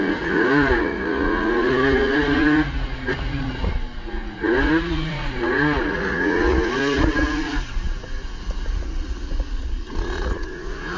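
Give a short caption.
Suzuki AX100's two-stroke single-cylinder engine under hard riding, its revs climbing and dropping again and again as the rider accelerates, shifts and backs off through the turns.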